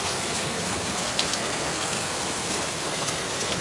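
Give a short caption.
Steady rain falling, an even hiss with a few sharper drop ticks here and there; no thunder.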